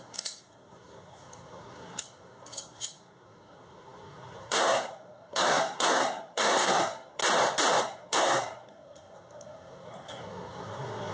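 A string of about seven pistol shots from a .40-calibre Smith & Wesson M&P, fired at an uneven pace over about four seconds, with a few faint clicks of gun handling before the first shot. The shots echo off the walls of an indoor range.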